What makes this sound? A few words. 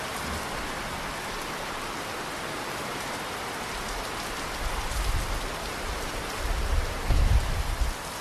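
rain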